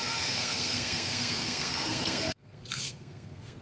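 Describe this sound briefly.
Steady hissing background noise with a faint low hum.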